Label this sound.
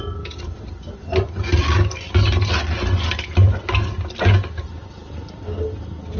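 spoon in pot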